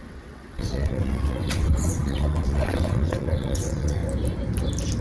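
Outdoor morning ambience: small birds chirping over a low steady rumble, starting about half a second in after near quiet. A single sharp knock comes about two seconds in.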